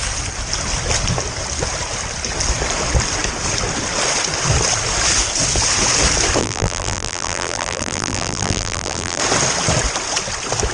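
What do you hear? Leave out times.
Moving creek water rushing steadily around an open canoe's hull, with paddle splashes now and then. Wind rumbles low on the microphone.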